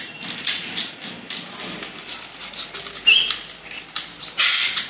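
Small clicks and scrapes of a screwdriver and wire against a plastic wall switch as a neutral wire is fastened into its terminal. A brief high squeak comes about three seconds in, and a short, louder scrape about a second later.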